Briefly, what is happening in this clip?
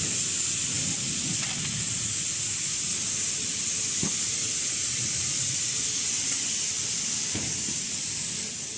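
A hand-held air tool blowing.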